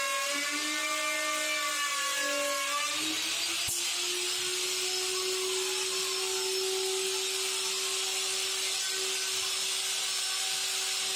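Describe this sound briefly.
Handheld corded power tool cutting along the edge of a Corian solid-surface countertop: a motor whine over the hiss of the cut.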